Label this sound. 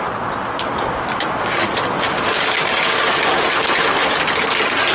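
raccoon eating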